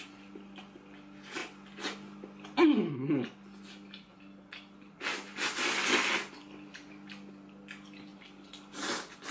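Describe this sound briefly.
Mukbang eating sounds.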